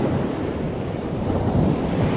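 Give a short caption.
Ocean surf.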